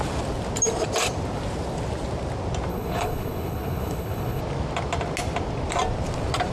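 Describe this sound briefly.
Sharp metal clicks and clinks as a hurricane lantern is handled, its globe raised and lowered on the wire frame, and a lighter is used to light the wick.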